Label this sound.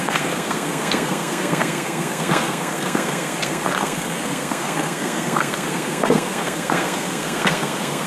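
footsteps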